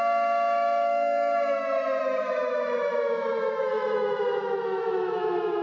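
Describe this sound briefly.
Air-raid style siren wailing on two notes at once.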